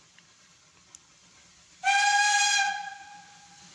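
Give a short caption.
Whistle of the Maria Fumaça, a narrow-gauge steam locomotive.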